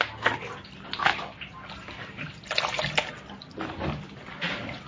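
Water splashing and sloshing as hands rinse wild mushrooms in a plastic colander dipped in a basin of water: a few sharp splashes first, then steadier sloshing from about halfway through.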